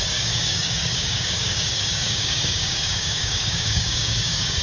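Steady outdoor background: an even high hiss over a low rumble, with no distinct events.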